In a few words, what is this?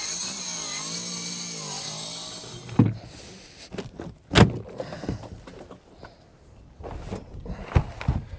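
angle grinder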